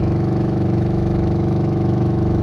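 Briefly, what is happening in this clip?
Small fishing boat's engine running steadily as the boat cruises under way, with an even, unchanging note.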